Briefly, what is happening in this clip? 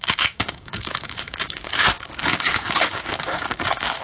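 Foil wrapper of a basketball trading-card pack being torn open and crinkled by hand, in two stretches of crackling.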